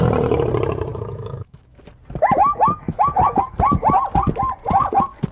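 A big cat's roar lasting about a second and a half, then after a short gap a fast run of short, rising-then-falling animal calls, several a second.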